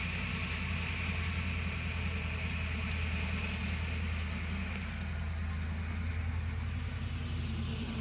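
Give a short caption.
Steady low engine hum.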